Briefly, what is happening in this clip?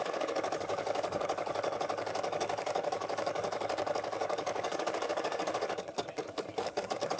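Brother SE600 computerized embroidery machine sewing out a design: a fast, steady needle chatter as the hoop carriage moves.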